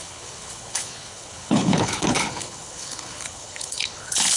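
Two dull knocks about half a second apart. Near the end, an egg drops into hot oil in a homemade tin-can skillet and starts sizzling.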